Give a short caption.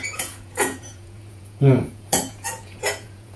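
Metal forks clinking and scraping against a bowl of noodles: a quiet, irregular run of light clicks and taps.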